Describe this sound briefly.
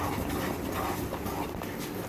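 Spatula stirring and scraping a thick coconut mithai paste around a wok, in irregular soft scrapes and squelches; the paste is nearly done and starting to release its ghee.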